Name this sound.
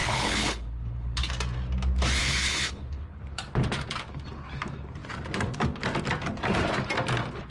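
power drill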